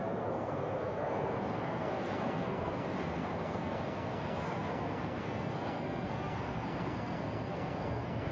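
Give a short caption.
London Underground 1995 Tube Stock train running into the station and braking to a stop, with thin high brake and wheel squeals as it slows.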